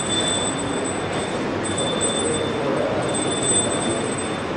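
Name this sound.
hand bell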